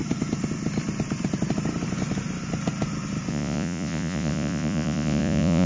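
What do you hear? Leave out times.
Trials motorcycle engine chugging at low revs with distinct firing pulses.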